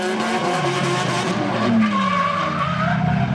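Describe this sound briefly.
Drift cars sliding on tarmac: engines revving up and down in long swooping sweeps of pitch, with tyres squealing.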